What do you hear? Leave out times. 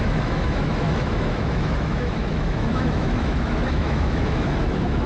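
Constant loud drone of a ship's main engine and engine-room machinery, heavy and low, with a faint steady whine riding on top.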